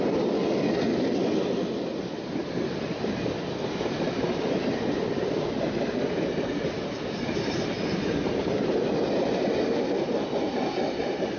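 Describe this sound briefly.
Heavyweight passenger coaches rolling past on jointed track: a continuous rumble of steel wheels on rail with clickety-clack, swelling and easing several times as the cars go by, with a few sharp clicks.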